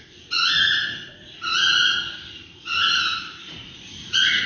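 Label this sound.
parrot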